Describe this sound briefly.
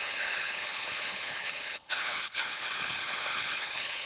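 A cloth wiping a new brake disc in quick rubbing strokes.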